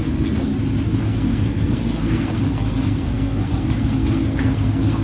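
Steady low mechanical rumble, with a few faint clicks around four to five seconds in.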